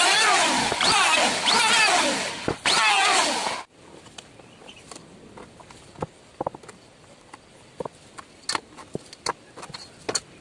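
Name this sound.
power tools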